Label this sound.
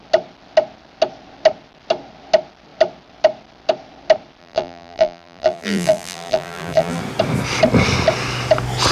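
clock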